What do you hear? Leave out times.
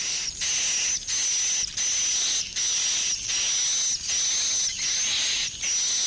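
Recorded baby-swiftlet lure call of the 'suara inap' (roosting) kind, used to draw swiftlets to a nesting house.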